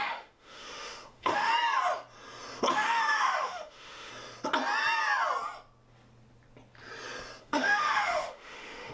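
A man coughing hard in a fit: about five loud, drawn-out hacking coughs, each under a second, spaced a second or two apart.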